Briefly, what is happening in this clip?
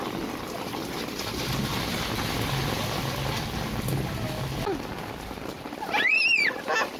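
Steady rain falling on a tiled rooftop terrace, with bare and sandalled feet splashing through the wet.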